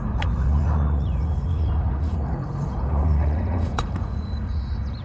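A 58-degree wedge striking a golf ball on a chip shot: one sharp click about four seconds in, after a fainter click near the start, over a low steady outdoor hum.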